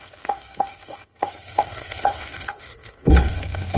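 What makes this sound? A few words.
wooden spatula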